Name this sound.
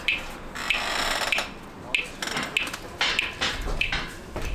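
footsteps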